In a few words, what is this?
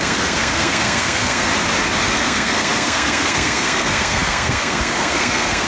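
ocean waves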